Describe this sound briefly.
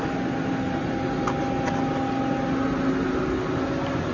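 Steady hum of machine-shop machinery around an idle CNC machining centre, holding several fixed tones.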